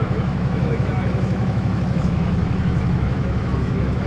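Steady low rumble of idling vehicles, with faint voices of people talking in the background.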